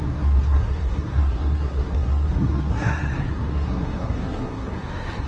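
Outdoor town-street ambience: a steady low rumble with faint voices in the background.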